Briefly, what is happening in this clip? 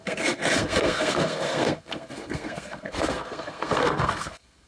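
Cardboard toy box being opened and handled, its flaps and packaging rubbing and scraping with a few sharp clicks.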